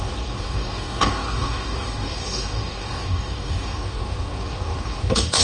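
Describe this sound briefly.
An egg being cracked for an egg wash.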